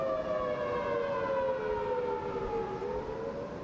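A 1980 Federal Signal Thunderbolt 1003A civil defense siren sounding its wavering attack signal from about 1200 feet away. Its pitch glides down for nearly three seconds, then starts to rise again. Strong wind rushes across the microphone underneath.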